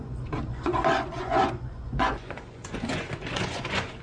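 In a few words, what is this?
stirring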